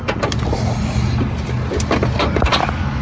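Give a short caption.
Handling noise in a car's engine bay: scattered clicks, knocks and short squeaks as the wiring harness and its corrugated plastic loom are handled, over a steady low hum.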